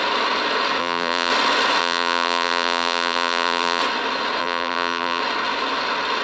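Steady hiss of static from an SDRplay RSP Duo receiver demodulating AM on the 126.5 MHz airband, with no transmission audible through it while the cheap amplifier is in circuit. The hiss grows slightly louder and brighter from about a second in until about three and a half seconds in.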